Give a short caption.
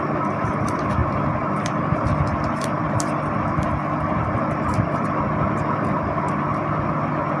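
Steady background rumble and hiss with a faint hum, with scattered faint clicks and rustles as hands wrap insulation around the wire joints of a small condenser microphone capsule.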